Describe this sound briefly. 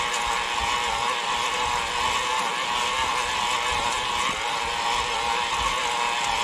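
Electric mountain bike climbing a concrete track: a steady motor whine over tyre hiss.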